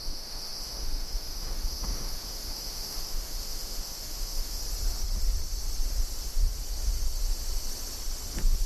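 Wind buffeting the microphone with an uneven low rumble, over a steady high chirring of insects.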